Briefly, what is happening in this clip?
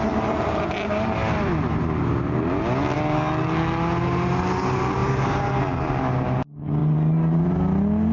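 Modified Japanese cars accelerating away one after another, each engine's note climbing as it revs up and dropping back at gear changes.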